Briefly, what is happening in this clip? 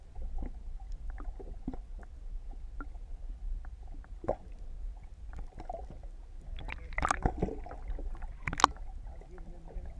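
Muffled underwater sound picked up through an action camera's waterproof housing.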